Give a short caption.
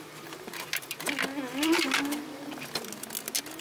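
Scattered clicks, knocks and metallic rattles of hand tools and bolt hardware being handled while a woodworking vice is bolted and screwed to a workbench.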